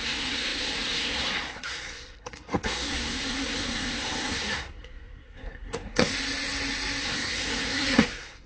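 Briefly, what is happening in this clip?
Cordless electric screwdriver driving screws into a mini PC's bottom cover.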